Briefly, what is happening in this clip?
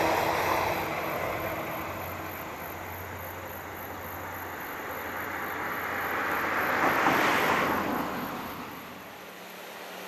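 A 115 series electric multiple unit running away along the rails.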